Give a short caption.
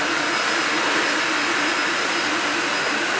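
Pro Avatar III dual-extrusion 3D printer at work: its cooling fans give a steady whirring hiss with a faint high whine, and the stepper motors add short, changing low tones as the print head moves.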